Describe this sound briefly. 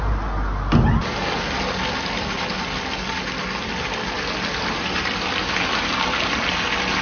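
Liquid natural rubber latex gushing from a wide hose into a tanker lorry's tank, a steady splashing rush.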